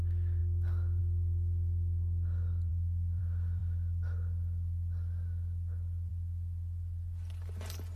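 A steady low drone from the film score, with a higher held tone that stops about three seconds in and a few faint short breaths over it. From about seven and a half seconds in, a dense clatter of footsteps and shuffling.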